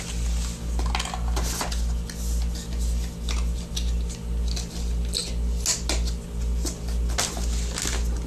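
Small clicks and light rustling of a cardboard box and plastic packaging being handled while unboxing a fitness band, one click about six seconds in standing out loudest, over a low hum that pulses about twice a second.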